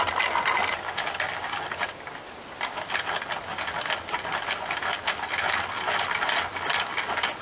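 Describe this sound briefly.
Hand-cranked gear drill boring into a wooden log, its gears rattling and clicking as it is turned.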